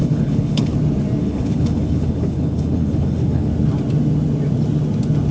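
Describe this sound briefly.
Steady low drone inside an Airbus A340-600 airliner's cabin, from its engines and air-conditioning, with a constant hum and a few faint clicks.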